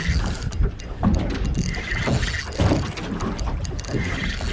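Spinning reel being cranked in spells during the fight with a hard-running fish, with low steady water-and-wind noise around a small boat.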